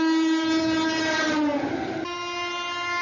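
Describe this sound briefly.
Indian Railways locomotive horns sounding in long, loud blasts as trains run through at speed.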